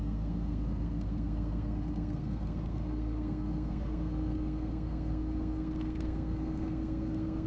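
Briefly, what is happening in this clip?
LiAZ-5292 city bus under way.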